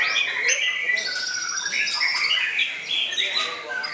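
White-rumped shamas singing at once: a dense, unbroken tangle of fast whistled phrases, sliding notes and trills overlapping one another.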